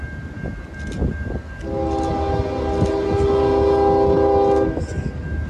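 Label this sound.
train horn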